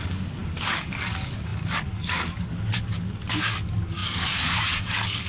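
Irregular scraping and rubbing of soil cat litter being cleaned out of a wooden cat box: several short strokes, then a longer scrape a little after three and a half seconds in. The sound cuts off abruptly just before the end.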